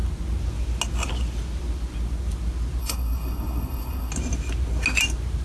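Squeeze-handled stainless-steel mesh tea ball clicking and tapping against ceramic ramekins as it is opened, closed and moved between them. A few light clicks, then two sharper clicks close together near the end.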